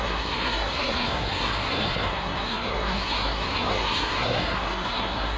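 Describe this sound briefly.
Steady, even background noise with no distinct events: a low, unbroken hiss and rumble.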